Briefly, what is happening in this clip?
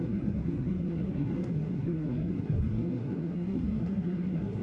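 Cabin noise of a Boeing 737-800 taxiing: its CFM56 engines at taxi power make a steady low rumble and hum inside the cabin.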